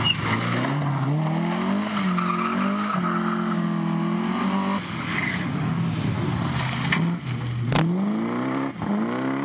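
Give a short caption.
Historic rally cars, among them a Porsche 911, an Opel Manta and a Mercedes SL, racing past one after another, each engine revving hard and dropping back on lifts and gear changes, about six rises and falls in all. Tyres scrub on the corner surface.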